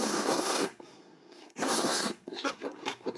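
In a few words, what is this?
eating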